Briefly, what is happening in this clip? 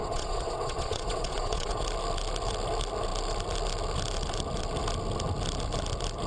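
Ride noise from a bicycle-mounted GoPro.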